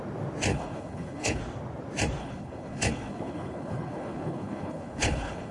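Five sharp taps over a steady hiss. The first four come evenly, a little under a second apart, and the fifth follows after a pause of about two seconds.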